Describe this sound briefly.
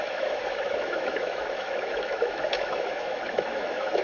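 Muffled underwater noise of a swimming pool, heard through a submerged camera: a steady wash of water with a few faint sharp clicks.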